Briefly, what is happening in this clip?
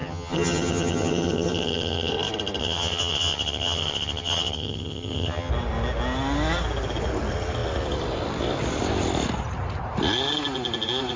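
32cc OBR two-stroke petrol engine of a 1/5-scale Losi DBXL buggy, revving high and dropping back again and again as the car is driven, with a high whine at full throttle. The engine is bogging and tends to cut out whenever the throttle is let off.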